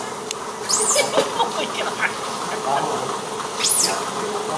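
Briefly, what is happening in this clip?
Steady insect buzzing in the outdoor background.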